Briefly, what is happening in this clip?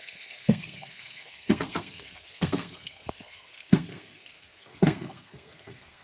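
Steady rush of a flowing river.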